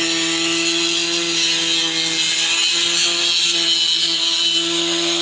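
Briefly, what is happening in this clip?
A handheld electric angle grinder runs steadily at full speed while its disc cuts through thin sheet metal. Its motor gives a steady whine under a strong high hiss.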